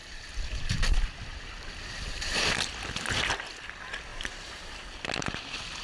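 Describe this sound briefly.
Water rushing and sloshing along a plastic water slide under a sliding rider, with several sharp loud splashes.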